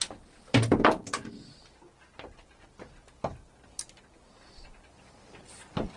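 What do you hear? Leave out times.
Irregular knocks and clunks of fishing rods and tackle being handled against a small boat.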